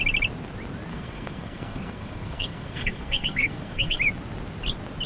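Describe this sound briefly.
Birds calling.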